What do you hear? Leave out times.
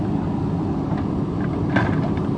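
JCB backhoe loader's diesel engine running as the backhoe digs.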